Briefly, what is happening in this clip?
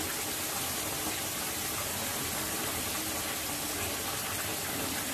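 Onions, garlic and ginger paste and whole spices frying in hot oil in a pot as the onions brown, a steady, even sizzle.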